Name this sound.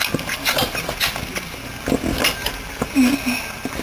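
clicks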